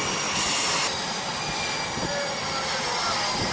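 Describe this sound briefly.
F/A-18 Super Hornet jet engines whining steadily with high, held tones.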